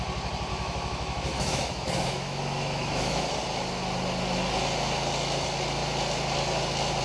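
Tecumseh small engine on an old garden tractor running just after a part-choke start, still warming up. It pulses unevenly at first, then evens out to a steady run about one and a half seconds in.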